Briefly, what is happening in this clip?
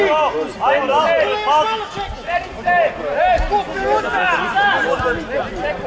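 Men shouting in Serbian across a football pitch, several voices calling out in overlapping bursts.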